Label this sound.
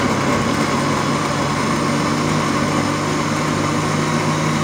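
blender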